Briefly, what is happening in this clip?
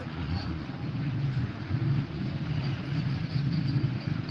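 Steady low mechanical rumble with a hum, overlaid by faint light ticks.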